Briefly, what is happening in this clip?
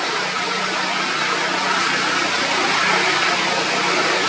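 Steady background noise with a faint low hum underneath; no distinct call or knock stands out.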